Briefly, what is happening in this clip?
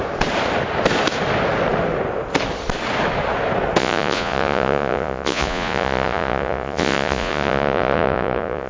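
An 18-shot fan-shaped salute firework battery firing: sharp bangs follow one another in quick succession with no pause between them.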